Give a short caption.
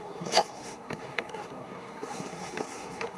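Chainsaw chain rivet spinner being worked by hand to spin over a repair-link rivet: faint metal rubbing with scattered sharp clicks of the tool and chain links.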